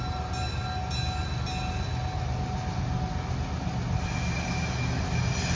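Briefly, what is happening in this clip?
EMD SW1 switcher's six-cylinder 567-C diesel engine rumbling and growing steadily louder as the locomotive approaches with its passenger coaches.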